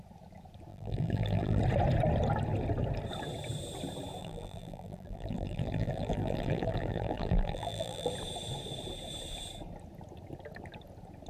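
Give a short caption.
Scuba diver breathing through a regulator underwater.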